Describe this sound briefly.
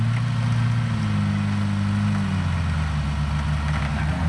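An off-road 4x4's engine revving up and down repeatedly.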